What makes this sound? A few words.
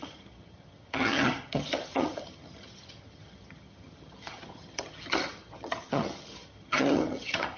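paper trimmer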